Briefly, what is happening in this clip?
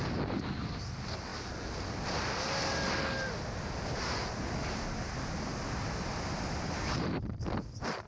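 Loud, steady rush of wind buffeting a helmet camera microphone as a BASE jumper falls through the air after letting go of a zipline.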